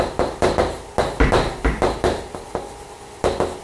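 Chalk tapping and scraping on a chalkboard as hanja characters are written stroke by stroke: an irregular run of sharp taps, with a short pause about three seconds in.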